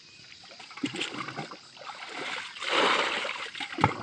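Muddy water splashing as it is scooped and thrown out of a shallow ditch with a bowl, in irregular splashes, the loudest about two and a half seconds in. A sharp knock near the end.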